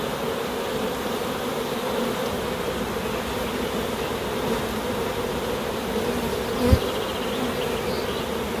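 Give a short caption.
Honeybees from an open, queenless hive buzzing steadily as their frames are lifted out and handled.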